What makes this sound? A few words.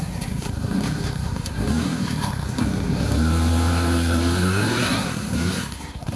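motorcycle engine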